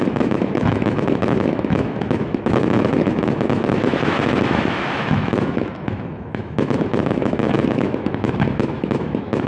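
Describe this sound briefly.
Aerial fireworks display.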